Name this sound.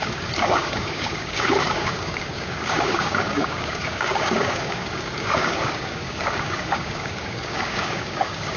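water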